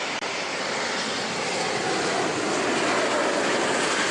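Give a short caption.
Twin jet engines of an Austral Embraer E190 airliner rolling along the runway and passing by.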